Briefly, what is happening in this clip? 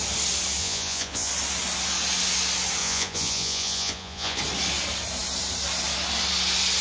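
Carpet-cleaning extraction wand passing over carpet: a steady high hiss of spray and suction over the low hum of the cleaning machine.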